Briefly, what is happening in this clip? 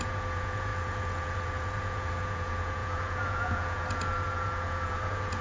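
A few scattered computer keyboard clicks, mostly in quick pairs, over a steady low electrical hum with a faint steady whine.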